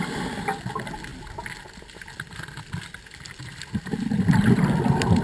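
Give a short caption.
Scuba diver's regulator breathing as heard by an underwater camera.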